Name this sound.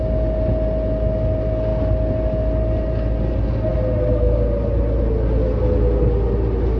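vehicle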